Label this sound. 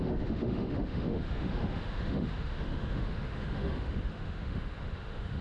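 outdoor ambience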